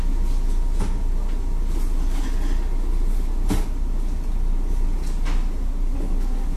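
Steady low rumble of room noise, with a few scattered light knocks and clicks; the sharpest comes about three and a half seconds in.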